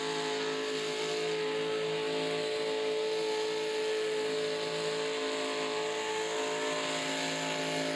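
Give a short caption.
Naturally aspirated mini rod pulling tractor's engine running at a high, steady wide-open-throttle rev as it drags the weight-transfer sled.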